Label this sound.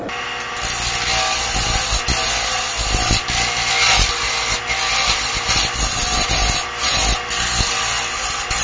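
wood lathe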